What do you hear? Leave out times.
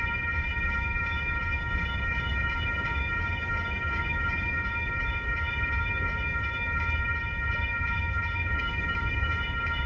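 Railroad grade-crossing bell ringing steadily over the low, continuous rumble of freight cars rolling slowly past.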